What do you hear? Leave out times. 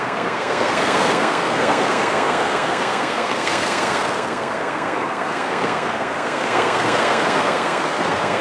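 Sea waves breaking on a beach.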